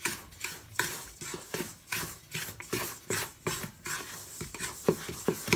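Wooden spatula stirring dry semolina and flour in a stainless steel mixing bowl: a steady run of short scraping strokes against the metal, two or three a second.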